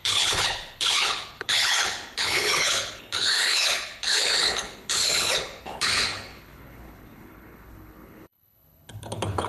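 A steel hand file rasping across the edge of an old axe head, about eight strokes at an even pace, stopping after about six seconds. This is a file test of the edge's hardness, and the file cutting into the steel suggests the head has lost its temper.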